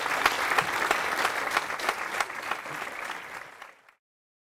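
Audience applauding, fading down and cutting off about four seconds in.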